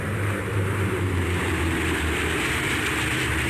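A propeller airplane's engine running steadily, a little louder through the middle.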